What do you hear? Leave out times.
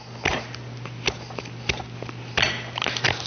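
Hoof knife paring away chalky bar horn on a horse's hoof.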